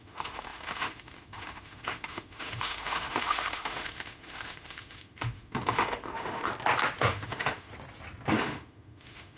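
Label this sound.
card wrapper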